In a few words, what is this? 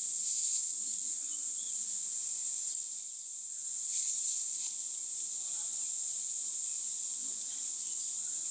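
insects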